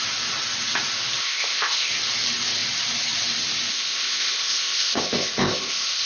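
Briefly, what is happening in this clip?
Slices of pork belly sizzling in melted butter in a non-stick frying pan.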